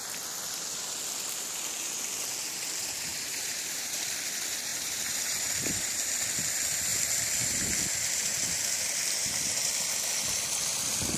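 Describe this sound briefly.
Water rushing steadily over a low rock-ledge waterfall, growing steadily louder.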